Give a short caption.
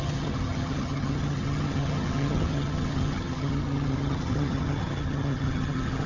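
BMW R 1250 GS boxer-twin engine running at a steady cruise, with wind rush over the microphone.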